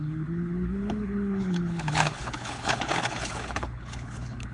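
A person humming one drawn-out note with the mouth closed for about two seconds, its pitch rising a little and falling. Then paper food wrappers rustle and crinkle.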